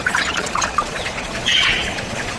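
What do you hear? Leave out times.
Wet, crackling chewing and rustling as a mangabey monkey munches swamp weed.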